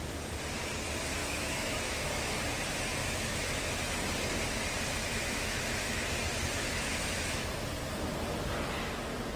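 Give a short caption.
Scania R tractor unit's diesel engine idling under a steady hiss.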